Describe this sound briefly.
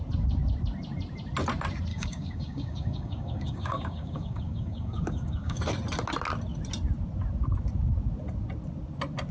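Parts of an electric tiller being handled and fitted by hand: scattered clicks, knocks and light clatter of plastic and metal pieces and a bag of small hardware, with a few short rustles.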